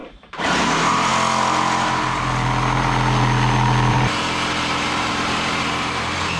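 Handheld electric power tool starting up and running steadily while working along the sheer line of a plywood hull panel. Its note steps down about four seconds in, then falls in pitch and fades near the end as the tool spins down.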